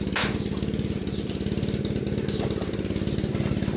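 A small engine running steadily at idle, an even low chugging, with one sharp knock about a third of a second in.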